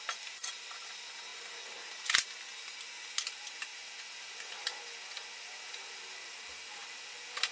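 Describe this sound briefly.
Irregular clicks and light metal knocks from steel square tubing being handled and clamped with one-handed bar clamps.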